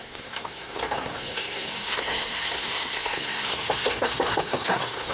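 Fuchka puris deep-frying in hot oil in a steel kadai, the oil sizzling steadily and growing louder about a second in. A handful of sharp clicks comes near the end.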